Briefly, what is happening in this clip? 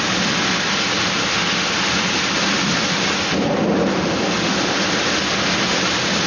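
Torrential wind-driven rain of a severe storm, a dense steady hiss.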